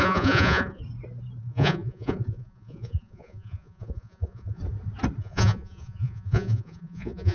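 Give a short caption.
Metal knocks, clanks and a scrape as a man clambers over an old steel pickup on a trailer.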